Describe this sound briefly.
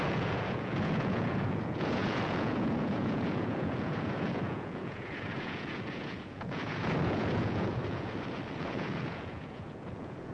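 Battle soundtrack of artillery shells exploding one after another in a dense, unbroken din.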